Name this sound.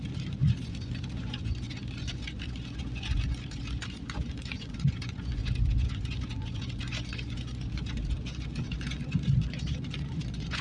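car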